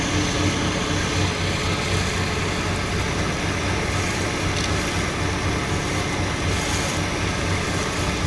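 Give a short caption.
Motorboat under way: a steady engine drone with water rushing along the hull.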